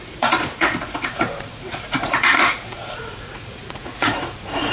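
Light clicks and clatter of a plastic toy camper van and the small toys stacked on its roof as a hand grips and pushes it along a floor, the loudest knocks about two seconds in.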